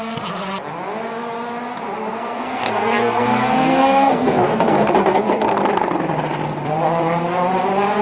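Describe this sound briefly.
Rally car engines revving hard and dropping away, again and again, as the cars are driven through corners and gear changes. The sound changes abruptly a few times, at the joins between shots of different cars.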